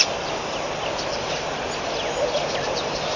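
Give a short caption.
Birds chirping in short, high calls scattered throughout, over a steady rushing background noise.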